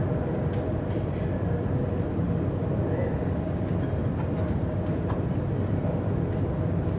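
Steady, loud low rumble without rhythm or clear pitch, from the soundtrack of a projected video artwork played over the room's speakers.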